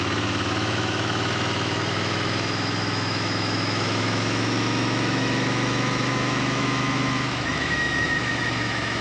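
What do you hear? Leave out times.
Royal Enfield Interceptor 650's parallel-twin engine running steadily while the motorcycle is ridden.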